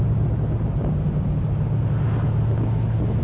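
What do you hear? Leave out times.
Deep steady rumble of the icebreaker underway through sea ice.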